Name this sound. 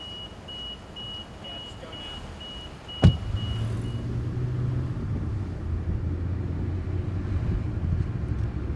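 car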